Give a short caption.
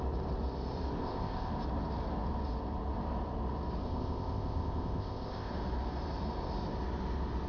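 Honda VFR800FI's V4 engine cruising at road speed, under heavy wind rush on the onboard microphone. Its pitch rises gently a few times with small throttle changes.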